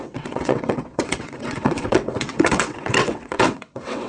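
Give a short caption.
Pokémon card product packaging being opened and handled by hand: scattered sharp clicks and knocks, low thuds.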